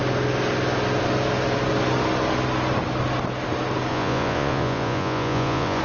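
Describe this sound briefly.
Engine of a 32-foot Japanese wasen fishing boat running steadily under way, a constant low drone, with the rush of water and wake along the hull.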